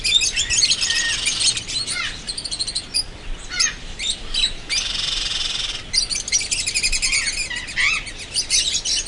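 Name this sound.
parrot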